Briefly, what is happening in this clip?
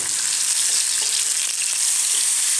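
Bananas flambéing in a pan of orange juice and cola: the liquid sizzles with a steady hiss and scattered pops and crackles.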